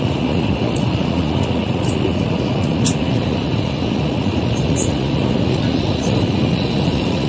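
Steady rumble of a Taiwan High Speed Rail train running at speed, heard inside the passenger cabin, with a few faint brief ticks.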